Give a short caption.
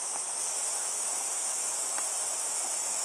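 A steady, high-pitched insect chorus that runs on unbroken in a summer forest. A few faint taps of footsteps on the wooden boardwalk slats come through beneath it.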